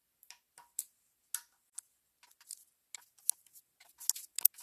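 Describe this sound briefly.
Socket ratchet clicking in quick runs as 10 mm nuts on the camshaft sprockets are run down. Fewer and more scattered clicks follow.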